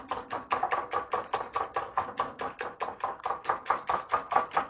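Wire whisk beating raw eggs in a glass bowl, clicking against the glass in a fast, even rhythm of about seven strokes a second.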